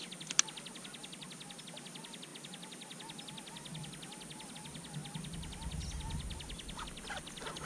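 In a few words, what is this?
fishing reel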